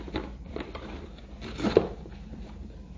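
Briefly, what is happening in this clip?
A cardboard box being opened by hand: scattered rustles and scrapes of the cardboard flaps, with a few sharp light knocks as a plastic toothpaste dispenser is taken out and set down.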